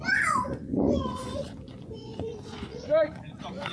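Scattered voices of young players and spectators at a youth baseball game. About a second in there is a single sharp thump as the pitched ball reaches the plate and gets past the catcher into the dirt, and a short high-pitched shout comes near the end.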